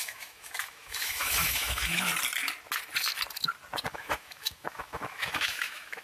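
Leaves and branches of a coffee tree rustling as a monkey climbs through them: a stretch of soft rustling, then a quick run of sharp crackles and twig snaps that dies away near the end.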